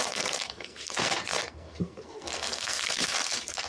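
Clear plastic packaging around packed suit sets crinkling as the packets are handled and lifted, in several rustling bursts.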